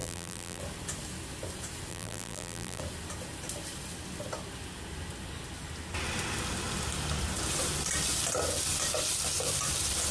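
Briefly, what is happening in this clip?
Chopped onion and garlic sizzling in hot oil in a nonstick pan, with a spatula stirring and scraping against the pan in many short clicks.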